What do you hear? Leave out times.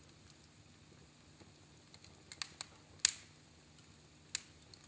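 Burning logs crackling in a fireplace.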